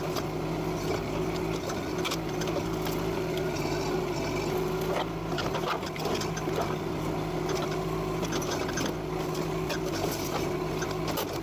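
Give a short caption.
NT18K mini excavator's engine running steadily while its arm and bucket work through a pile of corrugated sheet metal and lumber, with frequent knocks, clanks and crunches of debris throughout.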